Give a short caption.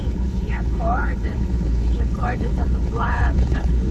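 Steady low rumble of a car's interior while driving, with a woman talking over it throughout.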